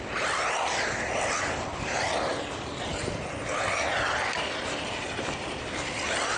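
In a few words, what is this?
RC car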